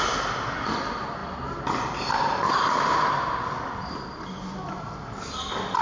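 Pickleball paddles hitting the hard plastic ball in a doubles rally, giving sharp pocks at an irregular pace with a cluster about one and a half to two and a half seconds in and the loudest hit near the end. Each hit rings briefly and echoes around a large hall.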